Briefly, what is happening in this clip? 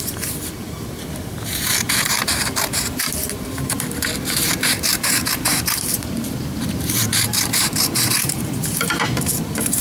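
Scissors cutting through a sheet of paper, a run of short crisp snips with the paper rustling between cuts.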